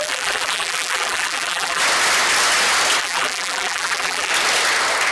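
Audience applauding loudly: a dense, steady clatter of many hands clapping.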